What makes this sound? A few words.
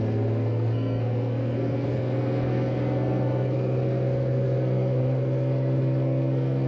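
aircraft engine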